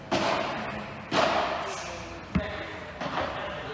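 A padel rally: four sharp hits of the ball off solid padel rackets, court and walls, roughly one a second, each ringing on briefly in a large hall.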